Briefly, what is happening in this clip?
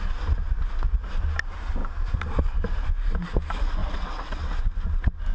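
Steady low rumble with frequent knocks, rustles and scrapes from a firefighter's helmet-mounted camera being carried through a burning building.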